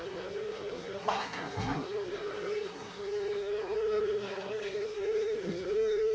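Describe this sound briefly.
Vacuum cleaner running with a steady hum, with several sharp knocks and clacks as the wand and nozzle are pushed around the floor.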